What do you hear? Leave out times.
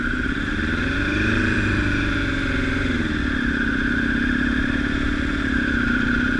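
Honda CBR1000RR inline-four sportbike engine running on the road, its revs rising and falling several times as the throttle is opened and eased, over a steady low rush of wind and road noise.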